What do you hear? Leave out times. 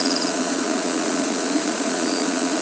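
A game-drive vehicle's engine idling steadily.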